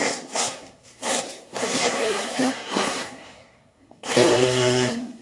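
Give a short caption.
A person blowing their nose into a tissue.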